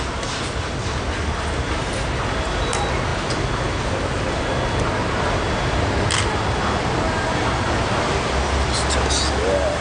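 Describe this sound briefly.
City street traffic noise: a steady low rumble of passing vehicles, with a few short sharp clicks.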